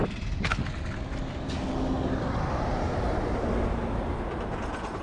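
A motor vehicle passing on the road beside the ditch: a steady low rumble that swells and eases, with a faint hum. A couple of light knocks sound in the first second.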